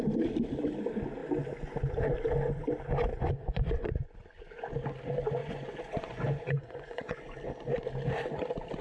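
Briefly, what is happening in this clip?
Small waves washing over a pebble shore in shallow water, with many light clicks.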